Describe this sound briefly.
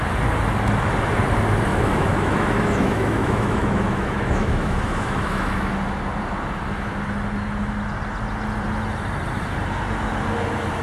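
Steady road traffic noise: a continuous low rumble of passing cars with faint engine hum.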